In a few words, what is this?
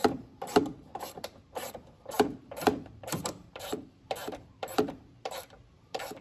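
ratchet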